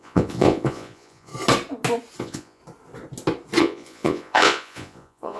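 Several sharp knocks and clatters of a plastic blender jar being handled and set down on a stone counter.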